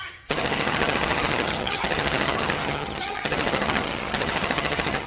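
Sustained automatic rifle fire: long, rapid bursts of shots that start about half a second in and stop shortly before the end.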